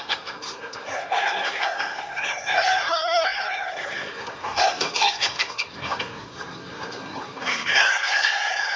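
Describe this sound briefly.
A flock of Australorp chickens clucking and calling, with several long drawn-out calls of a rooster crowing.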